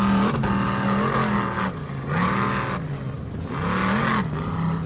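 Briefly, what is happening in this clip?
Offshore race boat engines running at high speed: one steady engine note that dips down in pitch and recovers, again and again, broken by several sudden short gaps.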